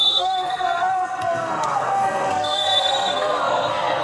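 Boys' voices calling out and a volleyball bouncing on the hardwood floor of a large, echoing gym, with a high steady tone sounding briefly near the start and again near the end.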